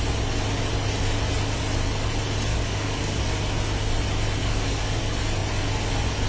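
A steady low hum, with several faint short snips of hair-cutting scissors in the first half.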